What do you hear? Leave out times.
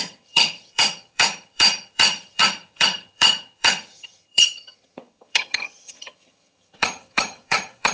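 Hand hammer striking a glowing iron nail rod on the anvil, drawing out the nail's tapered point.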